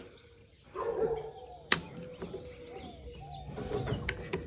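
Metal parts and tools clinking during the teardown of a tractor's power take-off, with a single sharp clank about two seconds in and a few lighter clicks near the end. Birds call faintly in the background.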